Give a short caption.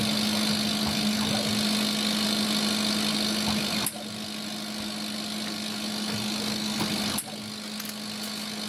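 CO2 laser cutter running a slow, low-power engraving pass: a steady hum over a hiss from the machine.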